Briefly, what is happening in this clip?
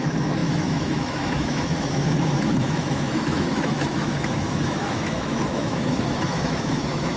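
OO-gauge model trains running on the layout, including a Bachmann J94 saddle-tank locomotive hauling a train of wagons: a steady low rumble of wheels and motors on the track.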